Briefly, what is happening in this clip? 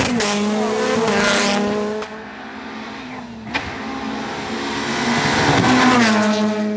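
Renault Clio R3 rally cars, each with a 2.0-litre four-cylinder engine, passing one after another at racing pace. Each engine revs up and down hard through the gears as the car brakes into and accelerates out of the corners.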